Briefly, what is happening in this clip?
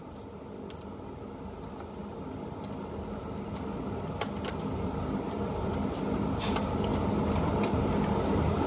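A steady mechanical rumble with a low hum, growing louder throughout, under a few scattered sharp clicks of cartridges being pressed into a rifle magazine.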